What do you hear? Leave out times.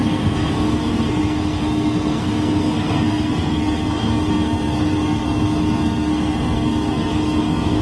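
Boeing 737-800's CFM56-7B turbofan engines running at takeoff power during the initial climb, heard inside the cabin over the wing. It is a steady drone with a strong low hum and a set of high, whining fan tones above it.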